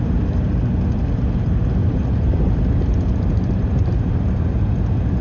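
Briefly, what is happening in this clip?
Steady low rumble of a vehicle in motion, heard from inside it, even in loudness throughout.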